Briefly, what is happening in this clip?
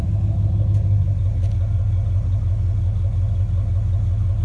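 1985 Chevrolet Caprice Classic idling steadily, its exhaust giving a loud, even low rumble at the dual tailpipes.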